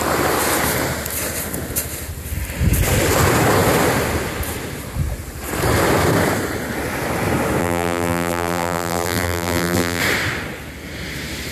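Small waves breaking and washing up on a pebble beach, a steady surf hiss that swells with each wave roughly every three seconds.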